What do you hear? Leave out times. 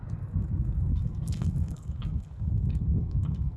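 A few faint metallic clicks and clinks as steel crucible tongs handle a hot crucible during a molten-copper pour.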